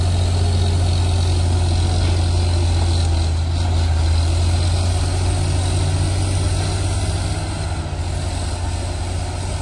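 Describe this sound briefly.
Crawler bulldozer's diesel engine running hard as it pushes brush and soil, with a deep steady hum.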